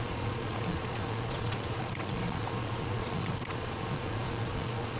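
Sharp computer clicks, two louder ones about two seconds and three and a half seconds in and a few fainter ones before, over a steady low electrical hum.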